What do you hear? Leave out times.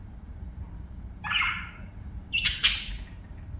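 Pet budgerigars giving five short, harsh squawks.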